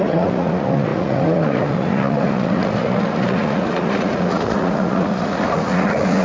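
Racing personal watercraft engines running hard: a steady high-revving drone, with the pitch of a second engine rising and falling as it passes and turns, over the hiss of water spray.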